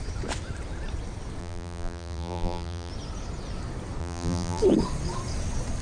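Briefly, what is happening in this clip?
Outdoor ambience of birds chirping.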